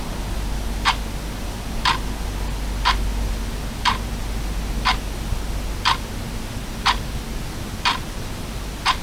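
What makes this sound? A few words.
clock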